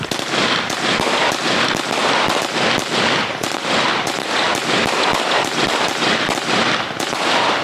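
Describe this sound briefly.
16-shot consumer firework cakes firing: a rapid run of sharp shots and bursts over dense crackling.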